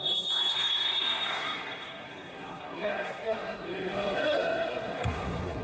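A referee's whistle blown in one long, loud blast that fades out over about two seconds. Voices and a basketball bounce follow, echoing in the hall.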